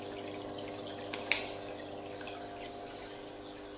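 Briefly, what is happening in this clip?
Aquarium aeration bubbling and dripping faintly in a quarantine tank, over a steady hum.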